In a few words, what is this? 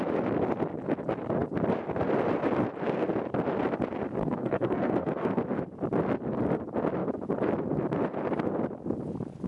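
hay mower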